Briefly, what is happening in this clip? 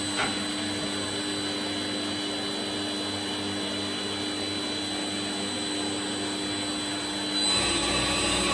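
Routech Oikos CNC timber-beam machining centre running, a steady machine whir and whine.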